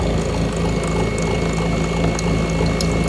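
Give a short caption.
Harbor Freight mini mill with its belt-driven 500 W motor upgrade.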